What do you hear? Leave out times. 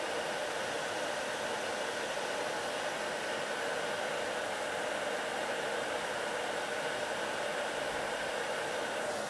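Electric heat gun blowing hot air steadily onto a car alternator's front housing and pulley.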